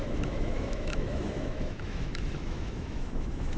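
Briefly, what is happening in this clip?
Wind buffeting an action camera's microphone in flight under a tandem paraglider: a loud, steady, low rumble of rushing air.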